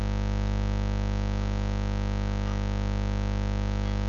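Steady electrical hum with a faint hiss underneath, unchanging throughout: the background noise of the recording setup.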